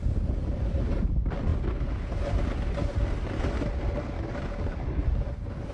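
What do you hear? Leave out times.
Wind rushing over the camera's microphone as a snowboarder rides down a slope, a steady low roar.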